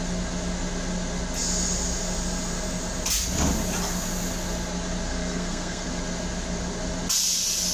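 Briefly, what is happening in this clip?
LIRR M7 railcar toilet flushing.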